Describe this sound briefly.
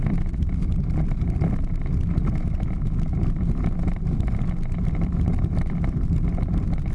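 A Power Wheels ride-on toy Jeep driving on asphalt, recorded from on board: a steady low rumble from its hard plastic wheels rolling on the pavement.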